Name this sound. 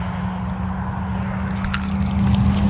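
engine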